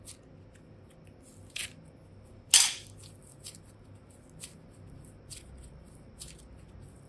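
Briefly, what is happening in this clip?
Hands working modelling clay in a thin clear plastic container.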